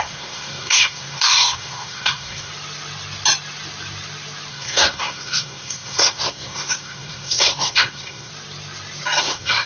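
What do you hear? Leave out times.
Pork pieces sizzling in a nonstick frying pan in a little water.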